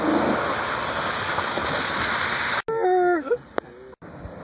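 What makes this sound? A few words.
pickup truck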